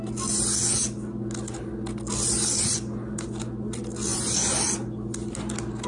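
Broadhead blade stroked across a flat sharpener: four short, hissing scrapes about two seconds apart, one per sharpening pass.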